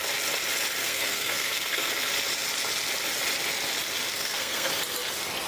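Steady sizzling of masala-fried soya chunks in a hot pan as tea liquor is poured in through a strainer, the liquid hitting the hot oil and spices.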